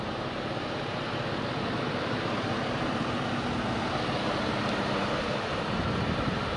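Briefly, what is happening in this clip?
A city bus driving past close by and pulling away.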